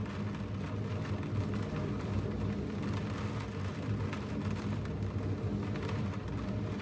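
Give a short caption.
Storm wind of about 20 m/s buffeting the microphone as a steady low rumble, mixed with heavy surf breaking over rocks.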